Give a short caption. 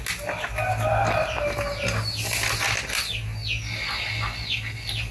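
Chickens calling in the background.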